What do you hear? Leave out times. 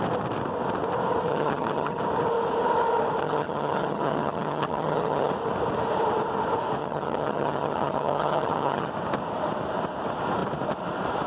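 Metro train running through a tunnel, heard from inside the car by the door: a steady loud roar and rumble of wheels on rails. Over it runs a whine that wavers slightly in pitch.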